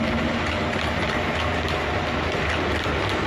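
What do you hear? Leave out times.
OO gauge model train, an Accurascale Manor class locomotive hauling coaches, running along the track: a steady running noise of motor and wheels with faint irregular clicks.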